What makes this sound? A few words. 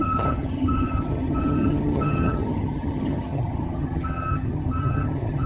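excavator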